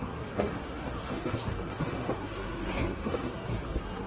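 Quilted comforter rustling as it is unfolded and spread out by hand, with soft, irregular swishes of fabric over a steady background hiss.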